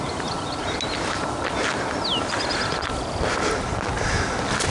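Footsteps of a hiker on a trail: scattered soft steps and crunches, about one a second, over a quiet outdoor background.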